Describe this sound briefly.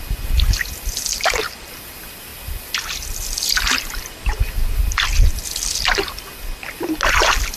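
Canoe paddle strokes.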